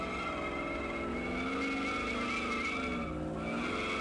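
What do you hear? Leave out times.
Ford F-150 pickup doing a burnout.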